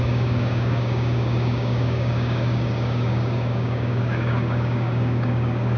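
Steady low mechanical hum that holds an even level throughout, with no clear strokes or knocks.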